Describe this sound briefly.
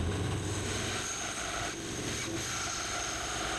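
Grizzly G0513 17-inch bandsaw running with its blade ripping lengthwise through a small log as it is pushed into the cut.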